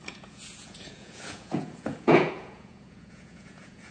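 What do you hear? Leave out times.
Steel hand wrenches clinking and knocking against the nut, shaft and each other as a pipe wrench and a combination spanner are fitted onto the distributor drive gear nut of an engine block. A handful of light metal knocks.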